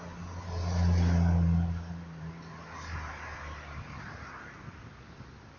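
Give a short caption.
Road traffic passing: cars driving by one after another.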